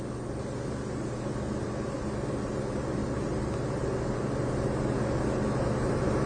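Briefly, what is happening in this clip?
Steady low hum with hiss, slowly growing louder: the background noise of an old recording.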